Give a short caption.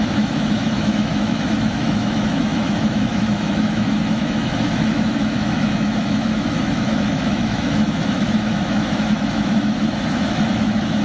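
Boeing 777-300ER's GE90 jet engines running steadily at low power, a constant rushing noise with a steady low hum that neither rises nor falls.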